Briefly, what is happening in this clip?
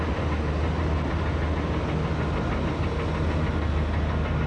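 Large diesel excavator running steadily.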